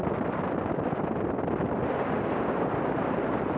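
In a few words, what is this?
motorcycle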